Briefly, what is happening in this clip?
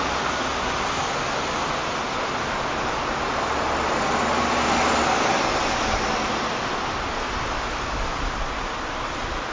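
City road traffic running steadily, a continuous wash of passing vehicles.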